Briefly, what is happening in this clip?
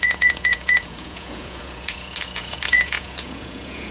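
Panasonic KX-TG6641 cordless handset keypad beeping as keys are pressed: short single-pitch key tones in quick runs of several presses with pauses between.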